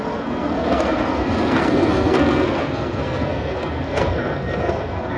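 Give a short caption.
Formation of Blue Angels F/A-18 jet fighters flying past.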